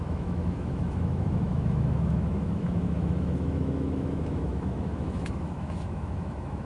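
Steady engine and road noise heard from inside a car's cabin while driving in freeway traffic, with one faint click about five and a half seconds in.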